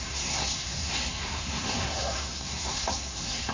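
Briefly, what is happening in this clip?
Wooden spatula stirring dal as it fries in a stainless steel pot, with a few sharp knocks of the spatula against the metal over a light sizzle and a low steady hum.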